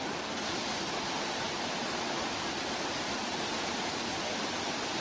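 The Rhine Falls: a large waterfall's steady rush of falling and churning water, an even, unbroken noise with no change in level.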